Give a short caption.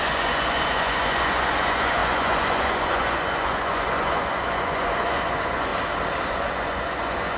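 Freight train rolling past.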